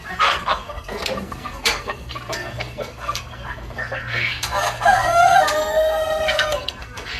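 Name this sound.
chicken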